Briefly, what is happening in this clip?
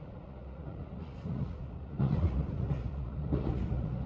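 Running noise of a JR Hokkaido 721 series electric train heard from inside the car.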